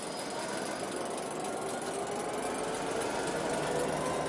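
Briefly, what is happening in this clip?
Diesel-electric locomotives running steadily.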